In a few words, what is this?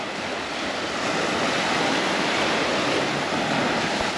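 waves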